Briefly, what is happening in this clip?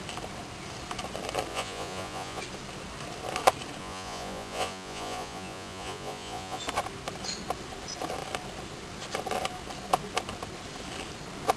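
Irregular light clicks and scrabbling taps as two hermit crabs' shells and legs knock against each other and the gravel, a few sharper knocks among them, over a steady faint hiss.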